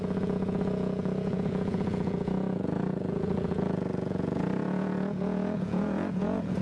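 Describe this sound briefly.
Dirt bike engine running at a fairly steady pitch while riding.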